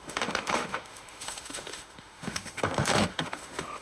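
Handling noise from the Apple MacBook Pro charger and cable being moved about against a cardboard box: rustling, scraping and small knocks in two bursts, about half a second in and a louder one around three seconds in.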